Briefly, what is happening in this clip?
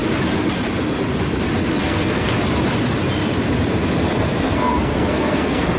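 CSX diesel freight locomotive sounding its horn in four blasts, the first shorter than the other three, over the drone of its engine.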